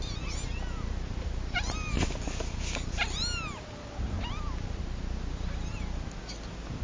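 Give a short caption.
Young kittens mewing: thin, high-pitched mews in several short bouts.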